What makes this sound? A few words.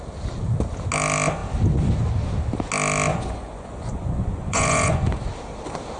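level crossing alarm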